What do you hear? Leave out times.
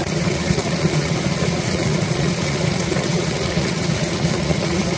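Mountain stream flowing under and around ice, with a steady low, deep gurgle for a little over half the time.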